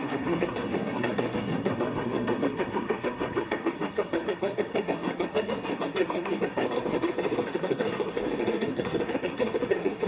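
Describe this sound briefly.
Two S160 2-8-0 steam locomotives working hard up a steep bank, their exhaust beats coming fast and overlapping in a steady chuffing.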